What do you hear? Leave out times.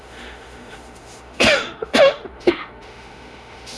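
A person coughing hard and repeatedly in an asthma coughing fit they cannot stop.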